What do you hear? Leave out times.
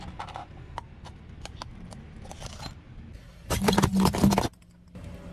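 A car's tyre rolling over and crushing small objects such as plastic toys.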